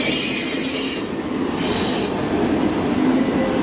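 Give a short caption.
Autorack freight cars rolling past at speed.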